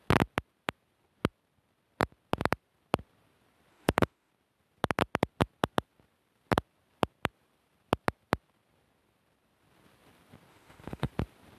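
Scattered sharp clicks and knocks, some in quick pairs and clusters, from an alternator being handled and set down on cardboard. Near the end a faint hiss comes in with another bunch of clicks.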